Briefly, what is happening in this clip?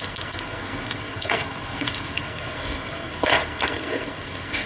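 Light clicks and taps of a small circuit board and its LED leads being handled and set down on a table, with a few sharper knocks.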